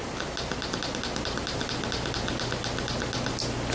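A quick, even run of small clicks, about eight a second, from handling the controls of a Garmin GPSMap 66st handheld GPS.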